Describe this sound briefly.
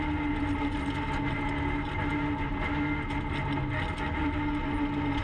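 Peugeot 208 R2B rally car's engine, heard from inside the stripped cabin, driven hard at stage pace: the revs climb and drop again and again through the gears and the corners.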